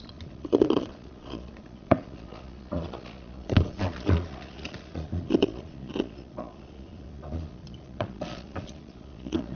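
A child's mouth sounds made right at the microphone: irregular wet clicks, smacks and crunch-like crackles, about one or two a second, ASMR-style.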